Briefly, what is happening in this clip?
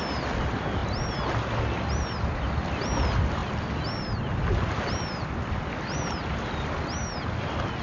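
Steady outdoor wind and water noise.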